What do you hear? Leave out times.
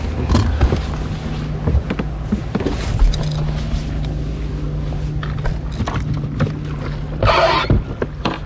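A bass boat's motor running at low speed, a steady low hum.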